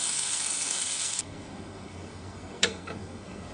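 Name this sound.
waffle iron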